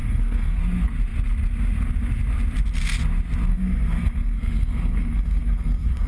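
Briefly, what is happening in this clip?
A Rover 214 sliding through snow: a loud low rumble of engine and wind on a camera mounted outside the car, with the engine note rising and falling.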